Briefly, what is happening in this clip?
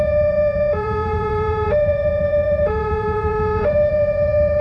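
Railway level-crossing alarm on an NP-type crossing sounding its two-tone warning.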